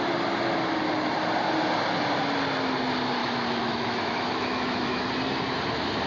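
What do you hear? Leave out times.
Heavy tractor-trailer diesel engines running loud as the trucks pass, the engine note rising and falling over the first two-thirds. After a brief dip it gives way to a steadier, slowly climbing engine tone.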